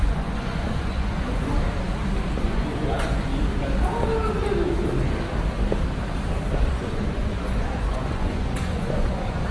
Aarau, Rathausgasse, Night, Schweiz - Nachtbus
While during the evening walks the busses were absent, now one crosses the recording
Aarau, Switzerland, 28 June 2016